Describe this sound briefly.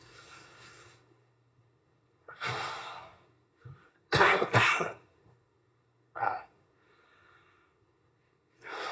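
A man coughing and clearing his throat several times, with breathing between, from the burn of a Trinidad Moruga Scorpion pepper.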